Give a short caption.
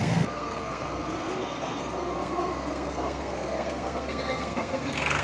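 Street sound picked up on the camera microphone: a steady noise of road traffic and engines with indistinct voices in the background.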